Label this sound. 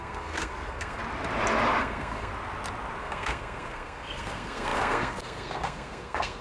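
bird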